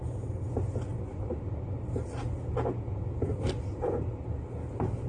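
Kitchen knife slicing shiitake mushrooms on a cutting board: irregular short taps of the blade, louder twice near the end, over a steady low hum.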